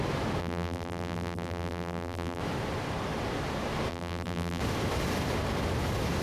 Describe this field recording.
behind the rock, sound of the waves, Zoom H2n MS +XY